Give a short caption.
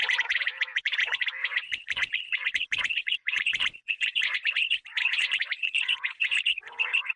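Common quail calling: a loud, rapid, near-continuous run of high-pitched chirping notes, broken by a few short pauses.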